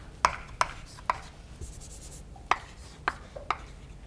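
Chalk writing on a blackboard: a series of sharp, irregular taps as the chalk strikes the board, with a brief scratchy stroke about two seconds in.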